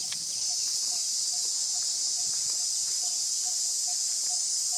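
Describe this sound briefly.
Insect chorus outdoors: a steady high buzz.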